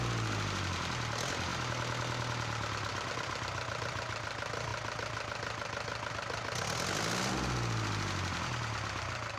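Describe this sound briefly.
Ursus C-360 tractor's four-cylinder diesel engine running, just after its injector nozzles were reconditioned and its injection timing set.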